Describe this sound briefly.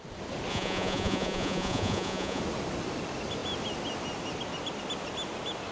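Ocean surf.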